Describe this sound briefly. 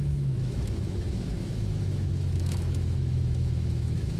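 Toyota Yaris 1.3 four-cylinder with an aftermarket dual-muffler exhaust, heard from inside the cabin while driving. It makes a low engine and exhaust drone that shifts in pitch several times as the car picks up speed.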